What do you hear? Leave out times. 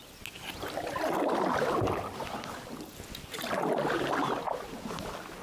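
Canoe paddle strokes through calm lake water.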